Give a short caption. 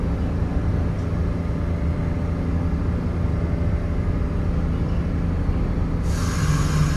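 New York City subway train rumbling steadily at the station.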